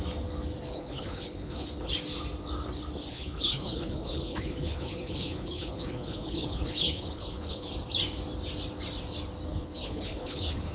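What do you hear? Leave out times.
Small birds chirping repeatedly.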